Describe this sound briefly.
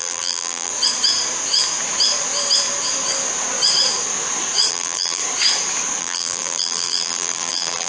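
Forest sound: a steady high-pitched insect drone.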